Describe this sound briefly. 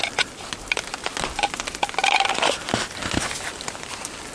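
Handling noises from gloved hands working a saw blade and a wooden stick: scattered small clicks, rustles and crinkles.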